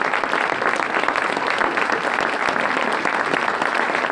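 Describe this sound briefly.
Large audience applauding: dense, even clapping from many hands that holds steady without a break.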